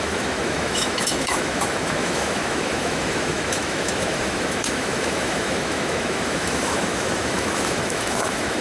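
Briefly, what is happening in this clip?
Steady rushing noise of a nearby stream, with a wood fire crackling in a small folding box stove.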